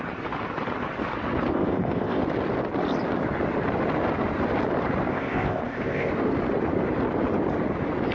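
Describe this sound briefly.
Wind buffeting the camera microphone.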